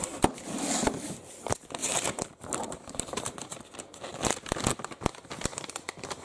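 Metallised anti-static shielding bag crinkling and crackling in irregular bursts as it is handled and opened, with its sticker seal being peeled back.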